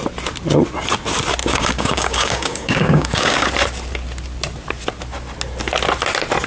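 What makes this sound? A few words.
plastic bag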